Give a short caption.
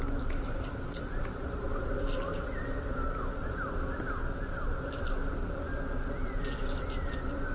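Crickets chirping in a steady pulsing trill, with a few short bird calls and scattered faint clicks over a faint steady drone.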